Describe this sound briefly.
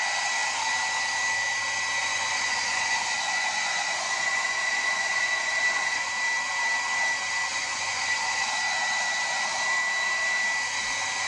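Small handheld hairdryer running steadily: a rush of air with a constant high whine from its fan motor.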